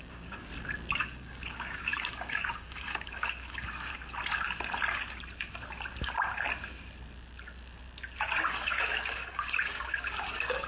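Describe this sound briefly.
Water sloshing and splashing in a plastic tub as gloved hands swish through the hydro-dip bath.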